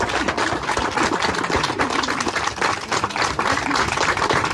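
Audience applause: many hands clapping in a dense, irregular patter.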